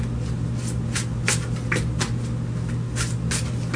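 A deck of tarot cards being shuffled by hand in an overhand shuffle: a steady run of short card slaps, about three a second, over a constant low hum.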